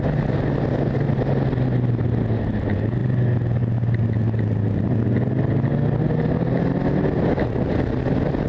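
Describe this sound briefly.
Motorcycle engine running under way, heard from the rider's own bike, its pitch slowly falling and rising with the throttle. A steady rush of wind runs beneath it.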